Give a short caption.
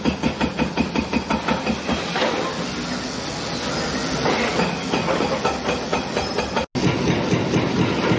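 Excavator-mounted hydraulic breaker hammering concrete in rapid, continuous blows.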